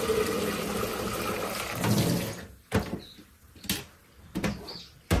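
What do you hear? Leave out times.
Water pouring off a stainless steel colander pot of blanched greens as it is lifted to drain in a steel sink.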